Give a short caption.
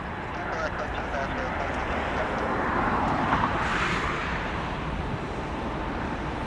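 Boeing 777's twin turbofan engines at takeoff power during the takeoff roll.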